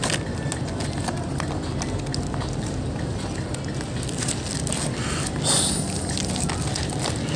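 A plastic tying strip rustling and crinkling, with scattered small clicks, as a mud crab's claws are bound by hand. The strongest rustle comes about five and a half seconds in, over a steady low rumble.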